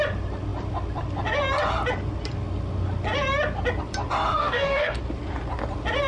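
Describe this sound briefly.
Backyard chickens clucking in a string of short, repeated calls that sound like a printer.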